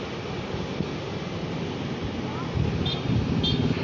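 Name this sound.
wind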